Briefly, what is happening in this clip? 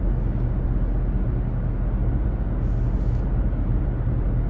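A steady low rumble with a hum beneath it, the unchanging background noise of the recording.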